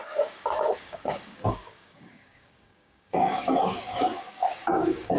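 Wooden spatula stirring and scraping crumbled tofu in a hot nonstick skillet, quick repeated strokes over a sizzle, starting about three seconds in. Before that, a few short knocks and a quiet pause.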